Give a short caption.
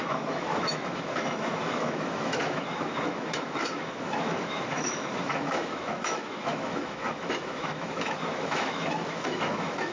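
Passenger train wheels rolling along the rails: a steady rumble broken by frequent, irregular clicks and clacks from the track joints.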